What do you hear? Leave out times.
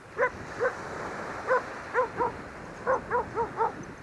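Steady rush of airflow over the microphone during paraglider flight.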